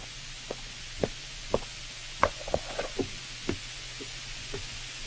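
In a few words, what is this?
knocking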